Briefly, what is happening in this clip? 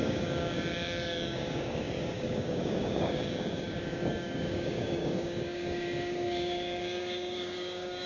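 Lazer 200 RC model plane's motor running steadily as it flies at a distance, a humming tone that shifts a little in pitch now and then.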